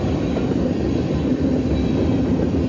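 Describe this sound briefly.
Freight train of railroad tank cars rolling past close by: a steady rumble of steel wheels on the rails, with a steady tone running through it.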